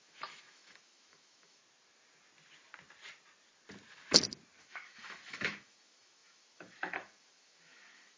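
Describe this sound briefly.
Scattered wooden knocks and clatter as a homemade wooden belt-sander stand is turned over and set down on a bench.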